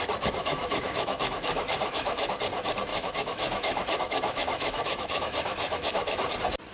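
A garlic clove being grated on a fine rasp grater, with quick, even scraping strokes several times a second that stop about six and a half seconds in.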